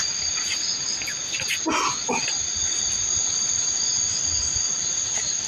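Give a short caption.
Crickets chirring steadily in a high, unbroken trill.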